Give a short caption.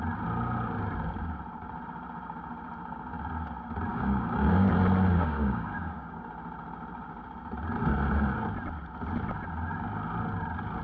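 TVS Apache RTR 160 motorcycle's single-cylinder engine revving up and down repeatedly while riding over rough dirt.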